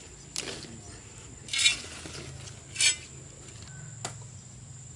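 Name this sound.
knocking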